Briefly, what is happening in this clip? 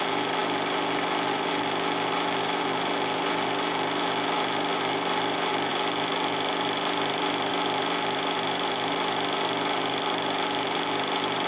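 16mm film projector running steadily, its motor whirring and the film chattering through the gate at an even, rapid rate.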